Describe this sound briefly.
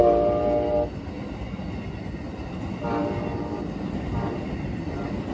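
Amtrak passenger train's diesel locomotive sounding its horn at a grade crossing.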